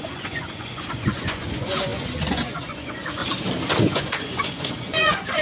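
Broiler chickens clucking, most busily over the last second. Two sharp knocks come a little after three and a half seconds in.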